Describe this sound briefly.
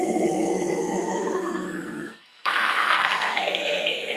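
Harsh metal vocals, growled into a microphone with no accompaniment heard: four long phrases with short silent gaps between them. The last phrase is brighter and more screamed, its pitch rising and falling.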